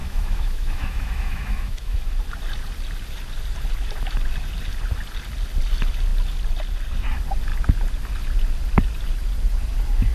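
Kayak paddling: the paddle blades splash and drip water, with several sharp drips in the second half. A steady low rumble of wind and water on the camera microphone runs underneath.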